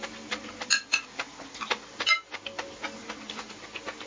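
Metal spoon and fork tapping and scraping on a ceramic plate while eating: a string of light clicks with two sharp, ringing clinks, about one second and two seconds in.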